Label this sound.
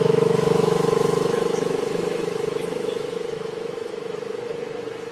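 vehicle engine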